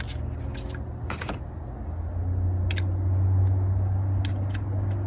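Scattered light metal clicks and taps as a limb bolt is set back into a recurve bow riser and turned with an Allen wrench, about half a dozen spread out, over a low hum that swells in the middle.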